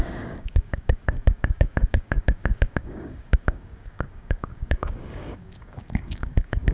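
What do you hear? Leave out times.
Close-miked ASMR wet mouth sounds: a rapid, uneven stream of tongue clicks and lip smacks, with a few short breathy passages.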